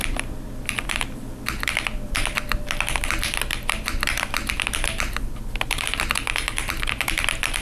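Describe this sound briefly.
Zoom65 mechanical keyboard with Jwick switches, doubleshot PBT keycaps and an all-foam build, typed on steadily: a dense run of keystroke clacks with a few brief pauses.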